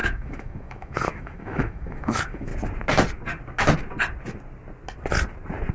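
Small dog running about on a floor and blanket during play: an irregular string of clicks, knocks and rustles from its paws, loudest around two and a half and three and a half seconds in.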